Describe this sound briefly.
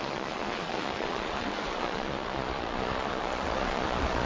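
Rushing whitewater of a shallow river rapid around a kayak, with paddle strokes splashing and wind buffeting the microphone.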